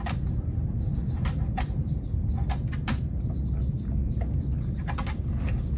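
Steady low rumble of outdoor background noise, with scattered short clicks or ticks every second or so.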